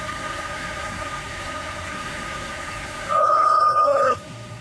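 Steady hum of a passing motor vehicle, then a vehicle horn honks once, a flat steady tone held for about a second that dips in pitch as it cuts off, the loudest sound.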